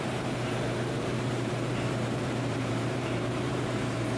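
Machinery running: a steady, even hum with a strong low drone and a few fainter steady tones above it.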